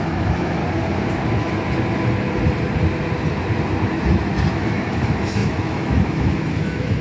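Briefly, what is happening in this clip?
A Hong Kong Light Rail train of two coupled cars passing close by.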